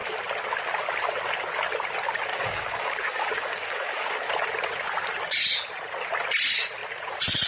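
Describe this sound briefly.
Songbird masteran recording: a fast, rattling trill of rapidly repeated notes.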